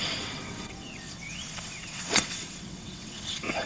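A golf club striking a golf ball once on a 70-yard pitch shot: a single crisp click a little over two seconds in.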